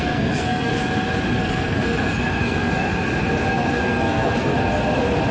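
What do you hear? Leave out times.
Taipei Metro C371 train pulling out of the platform, its IGBT-VVVF traction inverter and motors whining in several steady tones that rise slowly as it gathers speed, over a constant rumble of the wheels.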